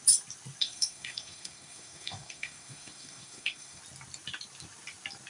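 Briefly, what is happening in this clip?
Batter-coated chicken wings frying in hot oil in a pan: faint, scattered crackles and pops from the bubbling oil.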